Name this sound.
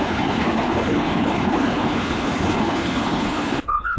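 rushing noise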